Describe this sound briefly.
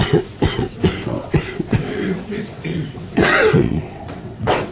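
A person coughing: a run of short coughs.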